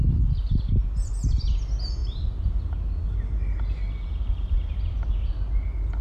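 Small birds singing and chirping, a mix of short high twittering phrases, over a low rumble of wind on the phone's microphone that gusts louder about half a second to a second in.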